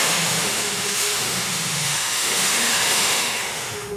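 Cooked mutton stock pouring into a hot steel kadai of fried masala and sizzling on contact: a steady hiss, loudest as the pour begins and settling lower after about a second.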